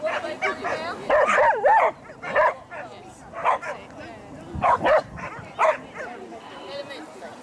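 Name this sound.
dog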